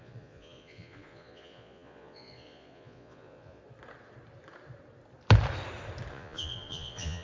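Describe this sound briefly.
Table tennis rally: the hard ball clicking repeatedly off rackets and table, with shoes squeaking on the court floor.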